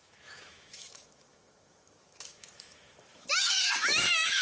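Two young girls break into loud, high-pitched shrieks about three and a half seconds in, after a quiet stretch with only faint soft ticks. They are shrieking at the popping candy crackling in their mouths.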